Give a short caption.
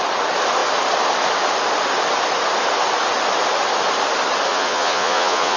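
Shallow mountain stream flowing over a pebble and cobble bed, a steady, unbroken rush of water.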